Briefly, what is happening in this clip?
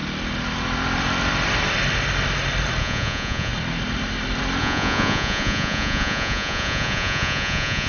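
Motorcycle engine pulling up through the revs and easing off again, over and over, as the bike is ridden through a string of bends. Steady wind rush on the helmet-mounted microphone runs under it.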